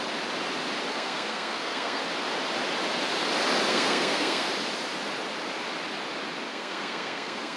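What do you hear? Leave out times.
Ocean surf washing onto a beach.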